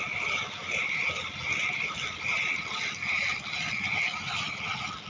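Spinning reel being cranked to retrieve a lure: a steady mechanical whir and rattle from the reel's gears, swelling about every three-quarters of a second with each turn of the handle, then stopping near the end.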